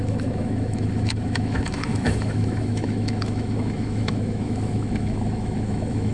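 Bass boat's trolling motor running with a steady low hum, with a few light clicks on top, the sharpest about a second in.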